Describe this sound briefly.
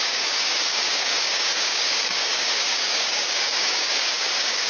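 Steady rushing of whitewater churning through a river hole below a rock weir, swollen by a dam release.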